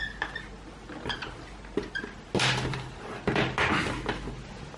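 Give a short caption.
Dry-erase marker squeaking and tapping on a small whiteboard as someone writes and draws, with a few sharp knocks.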